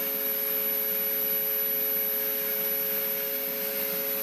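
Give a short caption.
LPKF 93s PCB milling machine routing out a circuit board's outline with a 2 mm contour router, its spindle and dust extraction giving a loud, steady whine.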